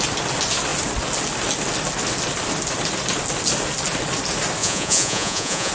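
Steady rain: an even hiss of falling rain with single drops standing out here and there.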